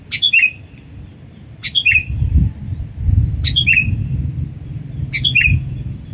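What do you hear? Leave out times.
Sooty-headed bulbul calling loudly.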